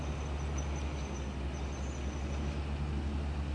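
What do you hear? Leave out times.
A large engine runs steadily, making a low, even drone that does not change for the whole stretch.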